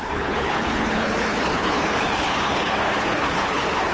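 Steady road traffic noise, an even continuous rush with no single event standing out.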